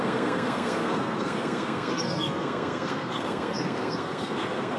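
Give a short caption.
Steady outdoor background rush with many short, faint, high bird chirps scattered through it.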